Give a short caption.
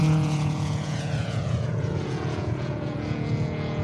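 Large RC Cap 232 model's 150 cc four-cylinder engine and propeller running at high power.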